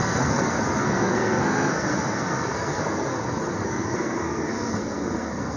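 Steady rushing outdoor background noise with a thin high hiss over it, no single distinct event, gradually fading down in level.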